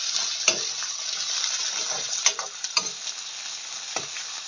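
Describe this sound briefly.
Chopped onions and tomatoes sizzling in hot oil in a metal kadai (wok) on a gas burner, stirred, with several sharp metal knocks and scrapes.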